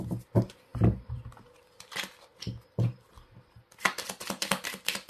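A deck of oracle cards being handled and shuffled: scattered soft taps and card clicks, then a quick run of rapid clicking about three and a half seconds in.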